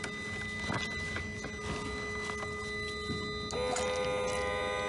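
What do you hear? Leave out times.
A few faint handling clicks.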